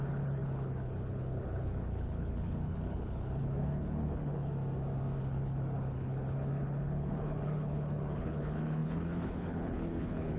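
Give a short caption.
Side-by-side UTV engine running under way on a rough dirt trail.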